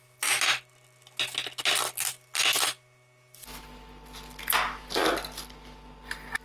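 Plastic cling wrap being pulled off its roll and stretched over a glass dish: a handful of short rustles.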